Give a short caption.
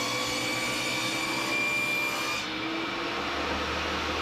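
Benchtop table saw ripping a pine board lengthwise.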